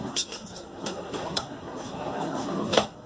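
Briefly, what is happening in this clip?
Background chatter of several voices in a busy meat shop, with scattered sharp knocks.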